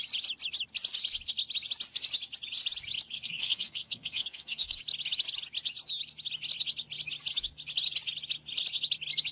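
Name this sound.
goldfinch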